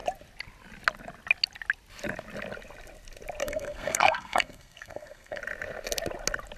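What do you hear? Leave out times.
Underwater water sounds: irregular gurgling and bubbling swells, with scattered sharp clicks throughout.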